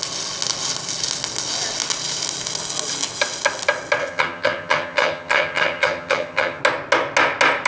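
Shielded metal arc welding with a 1/8-inch copper-nickel covered electrode on copper-nickel plate, the arc crackling and sizzling steadily. About three and a half seconds in, a chipping hammer starts striking the weld bead to knock off slag, about four sharp ringing strikes a second.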